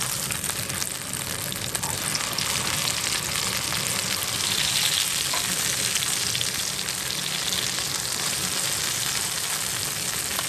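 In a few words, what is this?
frying steak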